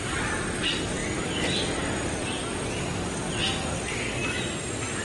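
Tropical jungle ambience: scattered short bird chirps over a steady background hiss of the forest.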